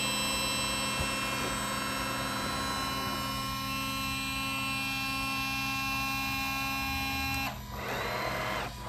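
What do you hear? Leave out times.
Small electric pump motor of a radio-controlled model fireboat, whining steadily while it drives the water monitors.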